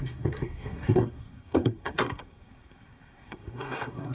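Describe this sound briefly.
Hand tools being handled at the steering column: a socket on an extension clicking, knocking and scraping as it is tried on the bolts, with rubbing and rustling between the sharper knocks.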